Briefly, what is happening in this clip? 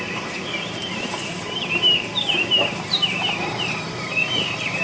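Small birds chirping and twittering, many short calls following one another almost without pause.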